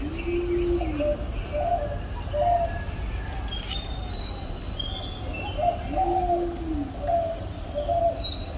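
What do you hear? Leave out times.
Wild birds calling.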